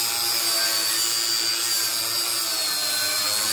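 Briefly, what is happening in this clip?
Angle grinder with a thin cutoff wheel cutting through square steel tubing.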